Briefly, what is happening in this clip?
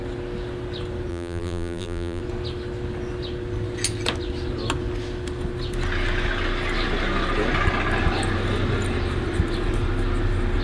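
Light metallic clicks of clutch springs and bolts being handled and seated on a motorcycle clutch pressure plate, over a steady low mechanical hum.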